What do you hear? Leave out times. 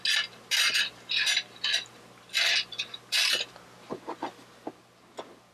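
Metal forks scraping and clinking against a plate in a run of about a dozen short strokes.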